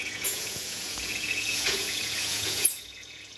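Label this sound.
washing machine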